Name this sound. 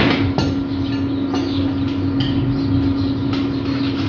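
arc welding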